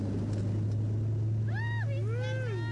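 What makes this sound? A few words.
boat engine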